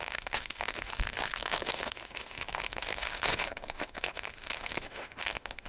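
Foil wrapper of a Pokémon trading card booster pack crinkling and tearing as it is opened by hand: a dense, continuous run of crackles and rustles.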